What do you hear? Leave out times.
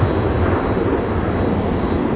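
Boeing 767-400ER's twin turbofan engines running at low taxi power as the airliner taxis past.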